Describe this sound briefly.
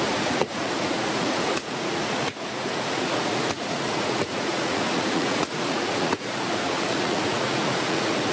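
Rushing water of a small stream cascading over rocks.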